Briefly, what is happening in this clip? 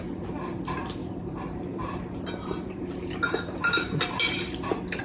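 Forks and a spoon clinking and scraping on plates during a meal.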